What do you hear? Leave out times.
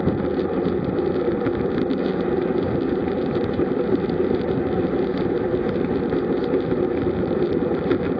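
Steady rumble of wind and tyre noise on a bike-mounted camera riding at around 40 km/h.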